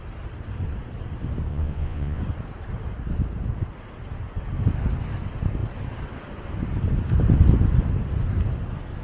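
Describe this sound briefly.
Wind buffeting the camera microphone: a low rumble that rises and falls in irregular gusts.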